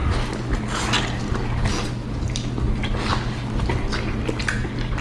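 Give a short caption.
Close-miked eating sounds from a sauce-drenched seafood boil: wet chewing, biting and smacking, with scattered short clicks, over a low steady hum.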